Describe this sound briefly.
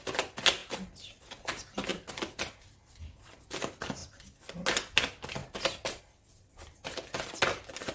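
A deck of tarot cards being shuffled by hand.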